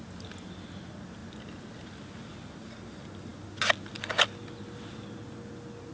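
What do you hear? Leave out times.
Brief clicks and knocks from a plastic tip-up being handled and reset over an ice hole.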